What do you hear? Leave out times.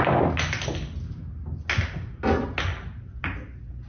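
Break shot in 7-ball pool.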